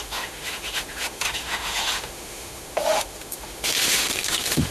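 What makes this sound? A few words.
footsteps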